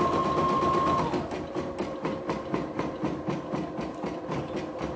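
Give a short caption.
CNY E960 computerized embroidery machine stitching out a design in its hoop: the needle runs in a rapid even rhythm over a whining motor. The motor's pitch steps up and down as the stitch speed changes.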